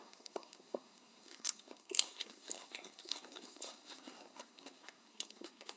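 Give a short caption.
A person biting into and chewing a homemade shawarma in flatbread, close-miked: a steady run of short wet mouth clicks and smacks, with a few louder bites scattered through.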